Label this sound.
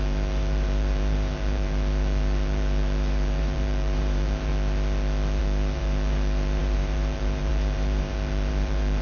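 hum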